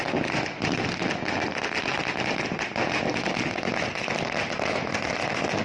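Firecrackers going off on the road in rapid succession, a dense, continuous crackle of many small bangs.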